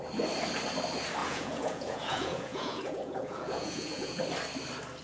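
Scuba regulator breathing, two long hissing breaths, over water gurgling and sloshing as a diver moves into a flooded tunnel.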